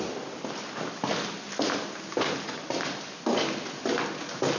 Inside & outside of new Buildings Under Construction, University Of Rijeka
Rijeka, Croatia, 25 October 2009